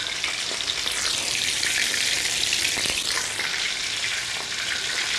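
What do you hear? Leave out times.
Breaded oysters deep-frying in hot vegetable oil in a plow-disc discada: a steady hissing sizzle.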